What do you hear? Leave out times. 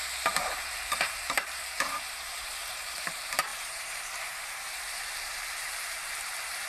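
Shrimp and vegetables sizzling in hot oil in a frying pan while a metal spatula stirs them, scraping and knocking against the pan now and then.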